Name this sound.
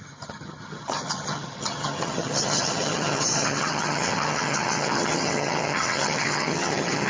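freight train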